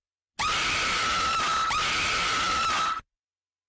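A woman's high-pitched scream, very loud and distorted, held on one wavering pitch for about two and a half seconds. It starts about half a second in and cuts off sharply.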